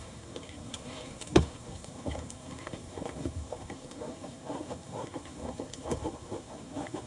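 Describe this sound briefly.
Cannondale Headshok DL70 damper being pumped up and down by hand during its oil bleed: two sharp knocks.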